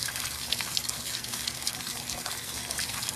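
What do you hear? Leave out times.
Cast stone tiered garden fountain running: water pouring over the rim of the top bowl and splashing and trickling steadily into the pool below, with a faint low hum beneath.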